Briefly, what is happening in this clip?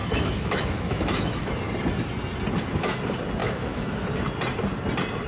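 Freight cars rolling past close by: steel wheels rumbling on the rails and clicking over the rail joints.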